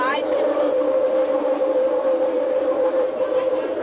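Bombardier Innovia Metro Mark 1 people-mover car running on elevated track, its linear induction motor giving a steady whine. Brief high chirps sound about a quarter second in.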